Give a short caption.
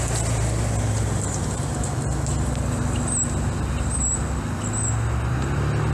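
Steady low rumble of a motor vehicle running or road traffic.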